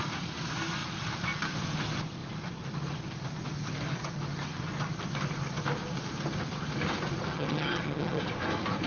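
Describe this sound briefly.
L&YR 'Pug' 0-4-0 saddle tank steam locomotive working a short goods train.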